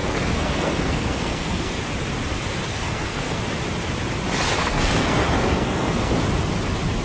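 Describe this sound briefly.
Heavy rain falling steadily while thunder rumbles low and deep, swelling a few times.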